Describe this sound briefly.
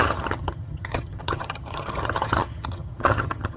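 Hands rummaging through a heap of small plastic toy wrestling figures: irregular clicking, clattering and rustling as the figures knock against each other and the plastic toy ring.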